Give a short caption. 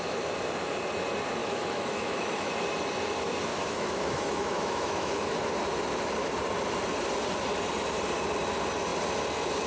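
Turbine aircraft running steadily: an even rushing noise with a thin high whine over it, level throughout.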